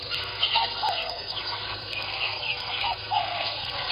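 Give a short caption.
Birds calling in a dawn chorus.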